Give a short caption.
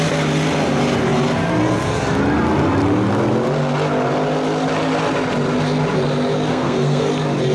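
Pickup truck engine held at high revs during a burnout, its rear tyres spinning and smoking.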